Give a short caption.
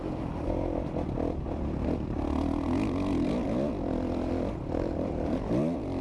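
2016 Kawasaki KX450F's single-cylinder four-stroke engine under hard acceleration on a trail ride, its pitch climbing several times as it revs out and falling back at each gear change or throttle lift.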